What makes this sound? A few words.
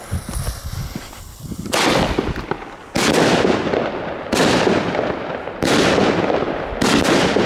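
fireworks battery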